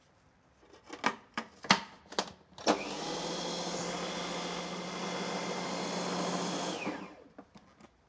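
Food processor motor running steadily for about four seconds, blitzing cake batter smooth, then stopping. Before it starts, a few sharp clicks and knocks on the plastic bowl, with a few lighter clicks after it stops.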